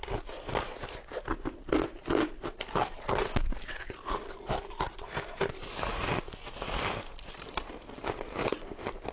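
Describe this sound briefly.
Powdery refrozen ice being bitten and chewed close to a clip-on microphone.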